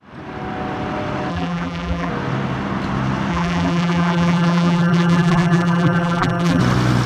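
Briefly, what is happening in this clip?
The 1930 Willys Whippet's flathead straight-six running as the car drives past, a steady low engine note over road noise.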